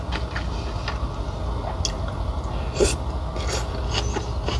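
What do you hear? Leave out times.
A person chewing a mouthful of fresh salad with lettuce, tomatoes and nuts, close to the microphone.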